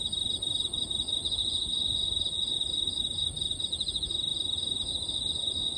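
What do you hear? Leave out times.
A night chorus of crickets: a steady, fast-pulsing high trill, with a fainter, higher insect buzz above it.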